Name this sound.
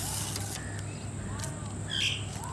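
sticker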